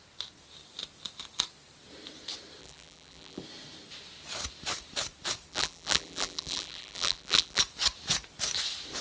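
Scratching strokes on the scalp, lifting dandruff scale of seborrheic dermatitis: a few scattered scrapes, then from about halfway a quick run of sharp strokes, about three a second.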